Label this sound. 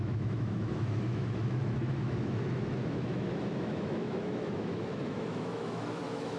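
race cars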